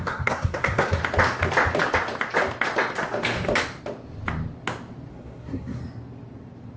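A small audience applauding, dense clapping for about four seconds that thins out to a few last claps and stops.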